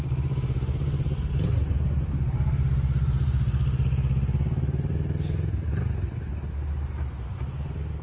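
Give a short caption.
Long Island Rail Road diesel-hauled bilevel train pulling away: a steady heavy diesel rumble with the sound of wheels on rails and a few sharp clicks.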